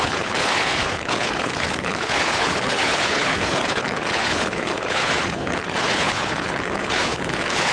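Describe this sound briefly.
Loud, steady wind rushing over the onboard camera's microphone on a gliding RC model plane.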